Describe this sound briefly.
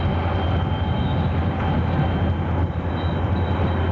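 Rio Grande diesel locomotives, rear-end helper units, passing close by with a steady, loud low engine rumble and the running noise of the train. A faint high wheel squeal comes and goes.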